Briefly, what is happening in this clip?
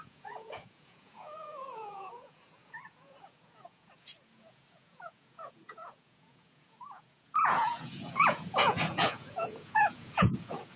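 A litter of young puppies whimpering and squeaking.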